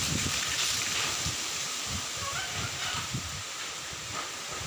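Dust-storm wind rushing through trees, with irregular gusts buffeting the phone's microphone in low rumbles that ease off near the end.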